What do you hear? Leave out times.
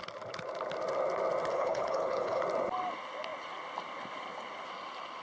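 Small waves washing onto a sand beach.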